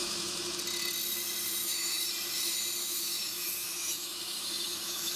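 Belt grinder running steadily with a steel knife blade, made from a lawnmower blade, pressed against the abrasive belt and throwing sparks: a steady motor hum under a high grinding hiss.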